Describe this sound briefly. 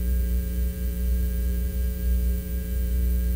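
Steady low electrical hum, with fainter higher humming tones stacked above it and nothing else.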